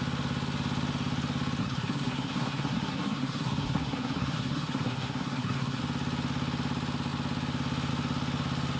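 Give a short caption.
Pump unit of a flow-meter test rig running steadily with a loud, even drone, driving liquid through a Tokico 2-inch flow meter during a calibration run.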